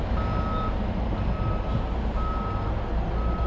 neoscenes: birds and machines at transfer station
AZ, USA, 25 September 2008